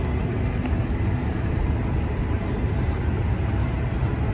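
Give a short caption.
Steady low rumble of outdoor city ambience.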